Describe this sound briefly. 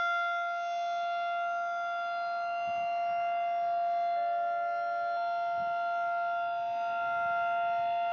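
Federal Signal 2001-SRNB electromechanical outdoor warning siren sounding a steady single-pitch alert tone, its loudness swelling and dipping gently as the rotating horn sweeps around.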